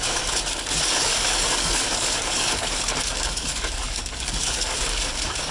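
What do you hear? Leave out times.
Heavy rain pelting the roof and windshield of a moving car, heard from inside the cabin as a dense patter over the low rumble of the car on the wet road.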